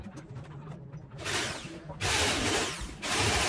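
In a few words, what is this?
drill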